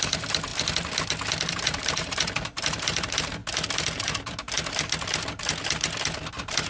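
Typewriter keys clacking in quick, irregular strikes, several a second, as a line of text is typed out; the clacking stops abruptly just before the end.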